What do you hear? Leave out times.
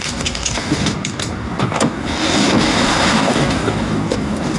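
A passenger getting out of a car: scattered clicks and handling noises.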